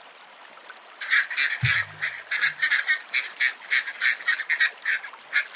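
Duck quacking: a rapid run of short, rasping quacks, about four a second, starting about a second in and carrying on to the end.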